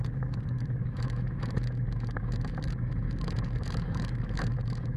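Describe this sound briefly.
Steady rumbling noise of a bicycle rolling along a concrete path, picked up by a bike-mounted action camera. It is tyre and wind noise with a low hum, and small clicks and rattles run through it from bumps in the path.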